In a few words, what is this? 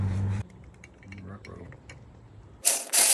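drill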